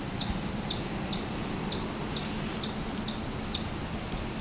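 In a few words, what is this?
animal call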